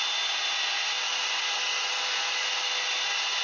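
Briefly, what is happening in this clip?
Bondi Boost Blowout Tool hot-air brush running steadily, blowing air through the hair with a faint constant motor whine under the rush of air.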